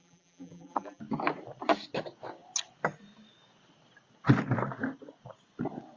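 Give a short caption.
Plastic bag rustling and crinkling in irregular bursts as it is handled and passed between hands.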